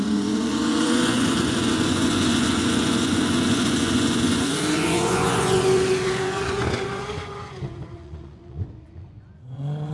Soundscapes > Other
Wildcards Drag Race AUDIX D6, DPA 4055 Kick-Drum Microphone and Audix TM1 (Measurement Microphone) Portable audio recorder: Sound Devices MixPre-6 II Wildcards Drag Race, which took place on August 17, 2025, in Estonia, on the grounds of the former military airfield in Klitsi. I carried out several tests with different microphones and various setups. This particular clip was made using one specific configuration. Three microphones were used here, and in post-production three different pairs’ runs were combined into a single clip.